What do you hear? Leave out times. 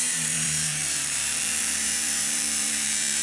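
Cordless Milwaukee angle grinder with a cut-off disc running under load, cutting through the steel of a gas water heater.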